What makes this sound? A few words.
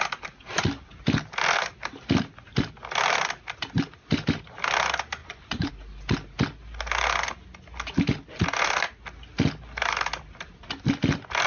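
chainsaw starter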